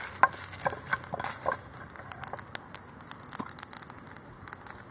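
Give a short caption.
Whole spices (coriander seeds, peppercorns, cumin, fennel, cloves and dried red chillies) dry-roasting in an aluminium pan and stirred with a wooden spatula. The seeds rattle and scrape across the metal in many small clicks, with two longer stretches of scraping.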